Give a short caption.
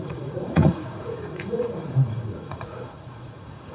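Computer keyboard typing: a few scattered key clicks.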